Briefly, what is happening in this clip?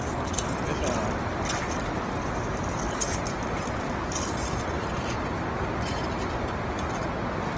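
A steady rushing background noise.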